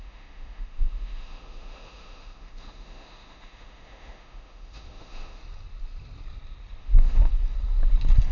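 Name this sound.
surf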